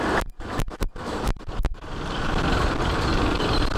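Loud, continuous rumbling road noise from a two-wheeler riding slowly along a narrow lane, cutting out sharply for moments several times in the first two seconds.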